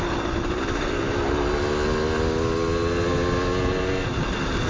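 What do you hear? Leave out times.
Simson moped's 50 cc two-stroke engine under way.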